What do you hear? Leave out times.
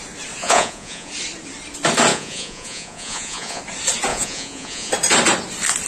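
Scattered metal clanks and knocks, as of tools and metal parts being handled.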